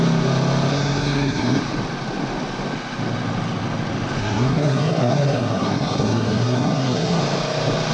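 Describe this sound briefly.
Aprilia Tuono V4 1100 Factory's V4 engine through an Akrapovic exhaust, heard from on board while riding.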